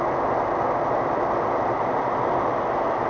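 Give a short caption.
Steady tyre and road noise with a low engine hum, heard from inside a car's cabin cruising at motorway speed.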